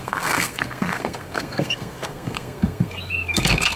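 Glass-paned wooden door opened and then pulled shut, with a burst of rattle early on and a cluster of knocks and latch clicks near the end.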